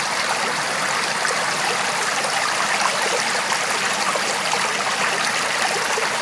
Recording of small brook at Vassar College. Recorded using iPhone 5c during February 2015 from small bridge.
NY, USA, 28 February 2015